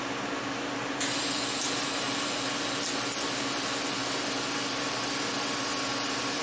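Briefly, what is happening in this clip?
TIG welding arc, set at about 200 amps, welding a nut onto a broken bolt stub in a cast-iron exhaust manifold.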